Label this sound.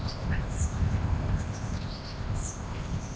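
songbird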